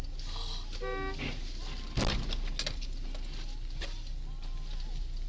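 Steady engine and road rumble heard inside a car, a brief horn toot about half a second in, then a loud bang about one and a half seconds in, the loudest sound, as a skidding car strikes the car.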